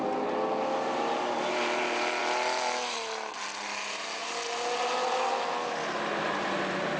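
Dirt-track race car engines running hard at high revs, the pitch climbing, dipping sharply about three seconds in, then climbing again.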